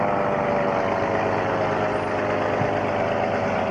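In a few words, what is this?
fire engine siren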